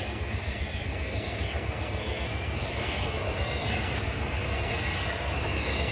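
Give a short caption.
Double-stack container cars of a freight train rolling past: a steady heavy rumble with the steel wheels squealing on the rails.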